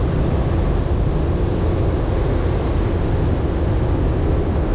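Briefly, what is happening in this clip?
Chevrolet Colorado ZR2 Bison pickup driving steadily over soft beach sand: a low, even rumble of engine and tyres that holds without change, with wind buffeting the microphone.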